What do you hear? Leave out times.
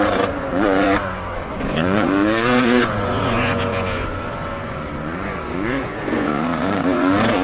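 Several motocross bikes revving hard, their engine pitch rising and falling again and again as they accelerate and back off, overlapping one another.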